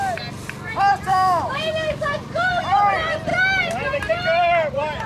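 Several high-pitched voices shouting and calling out in quick succession, words unclear, over a steady low hum.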